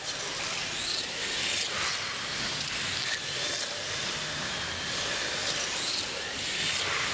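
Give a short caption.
1/32-scale slot cars racing on a multi-lane routed track.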